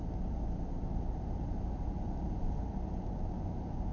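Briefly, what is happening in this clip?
A car driving along, a steady low rumble of engine and tyre noise that carries on without a break.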